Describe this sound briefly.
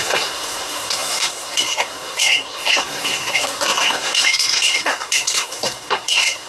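Kitchen knife cutting and dicing a tomato on a cutting board: a series of irregular sharp taps of the blade against the board, some in quick runs of several strokes.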